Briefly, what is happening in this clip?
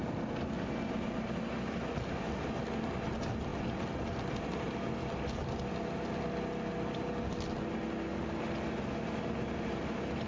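Lamborghini Gallardo's V10 engine running steadily at cruise, heard from inside the cabin, over tyre noise on a wet road and the windshield wipers sweeping.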